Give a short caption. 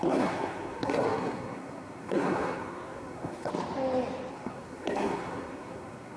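Tennis balls struck back and forth by rackets in a long baseline rally on a grass court.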